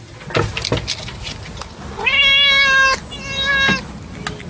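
A few sharp clicks of keys in a door lock, then a domestic cat meowing loudly twice, a long call and then a shorter one, demanding to be fed.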